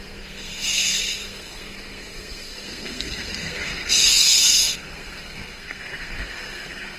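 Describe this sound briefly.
Scuba diver's regulator breathing heard underwater.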